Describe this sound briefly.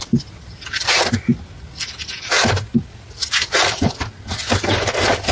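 Pages of a spiral-bound sketchbook being turned and handled: a run of faint, irregular paper rustles and swishes.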